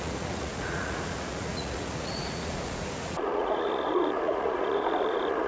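A steady, even hiss for nearly four seconds, then it switches to trickling, splashing water with many small drips and faint high notes repeating about once a second.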